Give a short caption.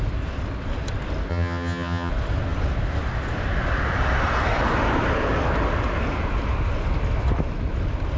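Wind buffeting the microphone of a handlebar-mounted camera over the rumble of bicycle tyres on asphalt as the bike rolls along.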